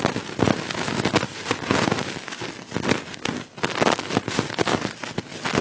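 Irregular crackling and rustling, a dense run of sharp clicks that stops shortly before the end.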